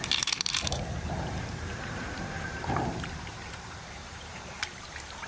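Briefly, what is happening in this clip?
Wet handling sounds as fingers pick through the flesh of an opened freshwater river mussel, with irregular small clicks.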